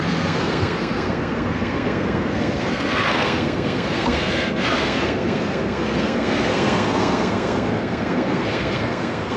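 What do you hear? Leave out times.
Sea surf washing onto a sandy beach, a steady rush with a few louder surges, mixed with wind buffeting the microphone.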